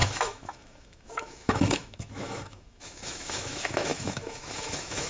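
Grocery packages being handled: faint rustling of plastic packaging and a few light knocks as items are set down.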